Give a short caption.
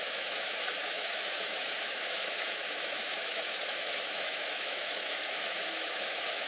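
Steady, even rushing hiss that does not change, like running water.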